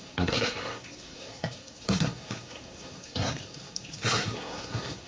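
Chicken pieces deep-frying in a pot of hot oil, a steady crackling sizzle, with a few sharp knocks and clatters, the loudest a little past one and a half seconds in, as a plastic container is handled on the counter.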